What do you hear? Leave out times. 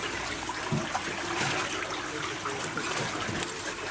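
Shallow running water trickling steadily over sand and rocks.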